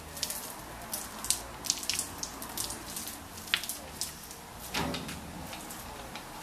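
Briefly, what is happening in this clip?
Spiked uncapping roller rolled over a honeycomb frame, its spikes piercing the wax cappings with an irregular crackle of small clicks.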